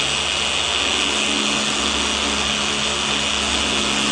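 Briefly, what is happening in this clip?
Electric machine polisher with a yellow foam cutting pad running steadily on a car's painted hood, polishing out sanding marks.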